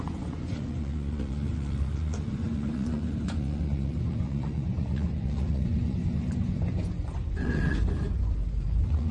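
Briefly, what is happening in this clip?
Chevy C/K 1500 pickup engine running at low revs as the truck crawls over rock while towing a boat trailer.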